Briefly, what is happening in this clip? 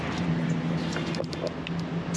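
A vehicle engine running steadily, its hum shifting pitch a couple of times.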